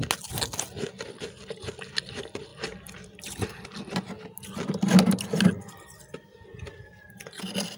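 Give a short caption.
Freezer frost being bitten and chewed close to the microphone: irregular crisp crunches.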